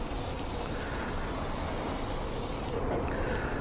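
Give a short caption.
Aerosol cooking-oil spray hissing in several long bursts onto a kamado grill's cooking grate, coating it with oil for seasoning.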